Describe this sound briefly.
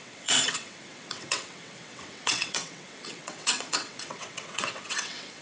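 A string of light, separate clicks and ticks as a knife works at thin tensioned wires on a metal jig, cutting them free.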